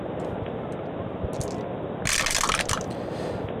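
Dice rolled into a wooden dice tray, clattering for under a second a little past halfway through, with a few last clicks as they settle.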